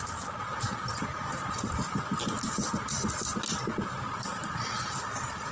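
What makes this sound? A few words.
paper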